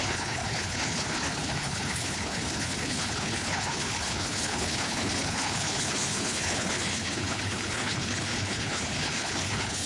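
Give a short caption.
Florida East Coast Railway freight train rolling past at close range: a steady rumble and rattle of freight cars on the rails.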